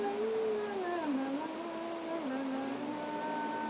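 A voice humming a slow tune in long held notes that glide from one pitch to the next.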